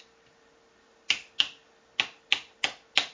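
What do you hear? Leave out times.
A few faint clicks.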